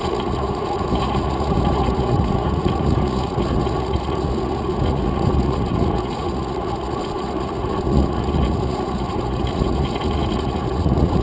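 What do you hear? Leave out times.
Mountain bike riding along a paved trail, heard through a GoPro Hero 2 on its handlebar mount: a steady, deep rumble of wind and tyre and frame vibration, with little high sound, that swells and eases with the ride.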